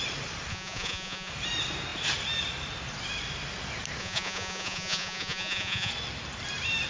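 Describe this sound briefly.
Forest ambience: small birds give scattered short, high chirps and calls over a steady low rumble.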